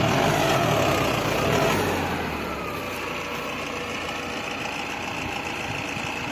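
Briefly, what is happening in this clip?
Mahindra Arjun 605 DI tractor's diesel engine running under load while pulling a plough through dry soil.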